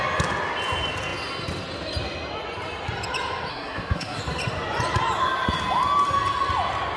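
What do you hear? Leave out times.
Volleyballs being struck and bouncing on a hardwood sports-hall floor, heard as scattered short thuds in a reverberant hall, with voices in the background.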